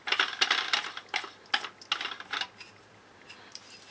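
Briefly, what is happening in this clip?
Metal barrel shroud of an Airmaks Katran air rifle being screwed back on by hand.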